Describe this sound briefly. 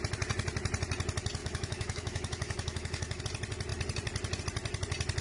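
Diesel farm tractor engine running steadily, hauling a trolley heavily loaded with earth.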